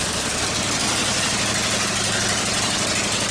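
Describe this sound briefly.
Long-tail boat engine, the engine on a pivot at the stern driving a long propeller shaft, running steadily and loudly close by as the loaded boat moves under way.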